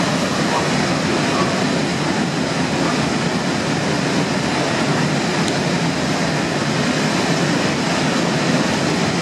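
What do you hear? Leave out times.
Freight train of empty flat wagons rolling past behind a Class 151 electric locomotive: steady wheel-on-rail noise.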